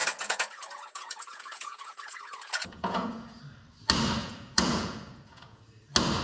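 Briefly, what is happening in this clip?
Hand hammer striking metal, chiselling rivets off a Kenworth C540 truck cab's firewall.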